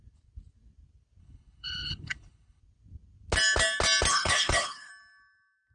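A shot-timer beep, then about a second and a half later six rapid pistol shots, about four a second, from a Smith & Wesson M&P 2.0 Metal fitted with a DPM multi-spring recoil reduction system. Steel targets ring with the hits and fade out about half a second after the last shot.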